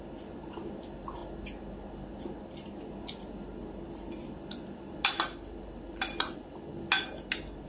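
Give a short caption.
A metal fork clinking and scraping against a dinner plate while someone eats.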